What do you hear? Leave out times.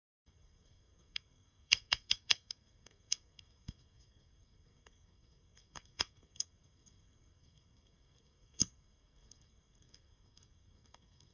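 Sharp plastic clicks and taps from small plastic makeup containers and their caps being handled over a glass bowl of slime.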